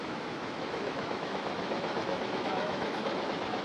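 Steady rushing of a fast whitewater river in a gorge, an even roar without a break.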